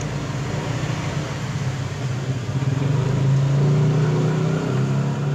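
A steady engine hum, getting louder about halfway through. Near the end there is a single sharp click as a laptop RAM module is pressed down into its slot's retaining latches.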